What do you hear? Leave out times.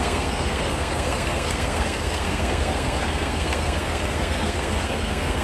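Rushing floodwater: a loud, unchanging rush with a deep rumble beneath it.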